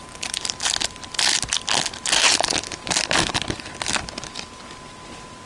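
Foil wrapper of a Fleer hockey card pack being torn open and crinkled by hand: a string of irregular crackles and rips that stops about two thirds of the way in.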